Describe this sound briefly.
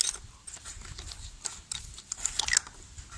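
Socket wrench working the 24 mm oil strainer cap off a Honda CG125 crankcase: a run of irregular metal clicks and clinks as the cap is turned loose.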